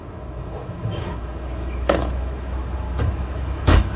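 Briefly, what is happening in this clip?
Knocks and clatter of things being handled and set down on a tiled kitchen counter, over a low steady rumble; two sharp knocks stand out.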